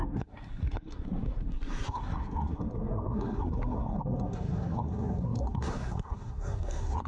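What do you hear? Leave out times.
Seawater sloshing, splashing and gurgling around an action camera held at the surface by a swimmer, changing as the camera dips under and comes back up.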